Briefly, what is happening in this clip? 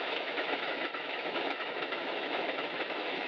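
Kiha 87-series Twilight Express Mizukaze diesel-electric train passing, with wheels clicking over the rail joints.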